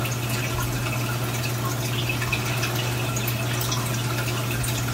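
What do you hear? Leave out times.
Room tone.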